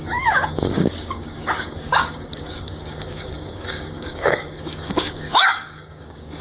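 A dog barking and yipping in short single calls spread out over several seconds, the loudest about five and a half seconds in.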